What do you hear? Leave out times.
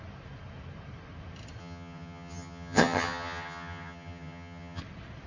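A tennis serve.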